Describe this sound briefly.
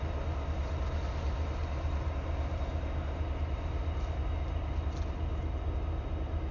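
Ex-Conrail CSX diesel locomotives idling steadily: a constant low engine drone with a steady hum above it, and no change in speed.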